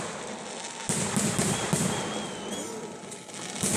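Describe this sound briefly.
Kerala temple fireworks (vedikettu) going off: sharp, irregular bangs over a continuous crackling hiss of rockets and fountains.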